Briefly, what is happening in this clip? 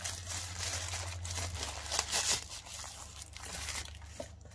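Packaging handled.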